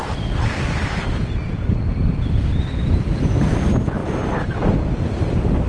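Wind buffeting the microphone of an action camera on a tandem paraglider in flight, a loud, unsteady low rush of air as the glider banks steeply.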